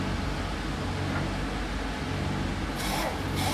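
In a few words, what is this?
power tool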